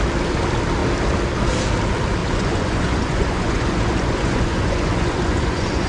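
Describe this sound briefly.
Steady rush of creek water running over a riffle of rocks, with a faint, steady hum underneath.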